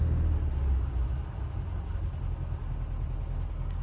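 1984 Subaru GL's 1.8-litre flat-four engine idling unevenly, an idle the owner hears as unhappy valves.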